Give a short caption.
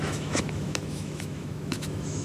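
Scattered knocks, taps and rustling as things are handled and set up on a desk, over a steady low hum.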